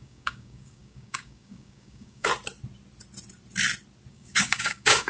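A few faint clicks and small rattles of a plastic tripod head and its aluminium leg being handled, coming more often and louder near the end.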